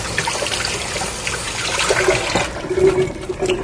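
A steady rushing noise that drops away about two and a half seconds in, leaving a fainter low hum.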